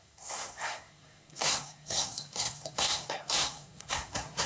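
Chef's knife chopping an onion on a wooden cutting board. A couple of soft cuts come first, then a run of knocks of the blade on the board from about one and a half seconds in, getting quicker to about five a second near the end.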